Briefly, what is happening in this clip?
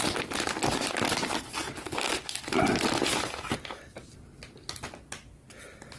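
Plastic wrapper of a Donruss 2021-22 basketball fat pack being torn open and crinkled by hand.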